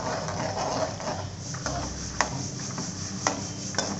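Peanuts frying in hot oil in a metal kadhai with a steady sizzle, while a perforated metal slotted spoon stirs them and knocks against the pan a few times.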